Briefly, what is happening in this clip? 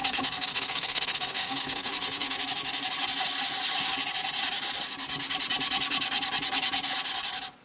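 Cloth scrubbing a wet, soapy painted metal cabinet in fast back-and-forth strokes.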